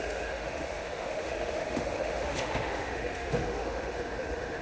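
Radio-controlled scale crawler truck's electric motor and gearbox whirring steadily as it crawls slowly over forest ground, with a few small clicks along the way.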